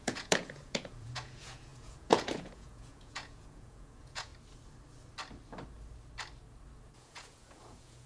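A few quiet knocks and thuds in a small room, the loudest just under two and a half seconds in, then a clock ticking faintly about once a second.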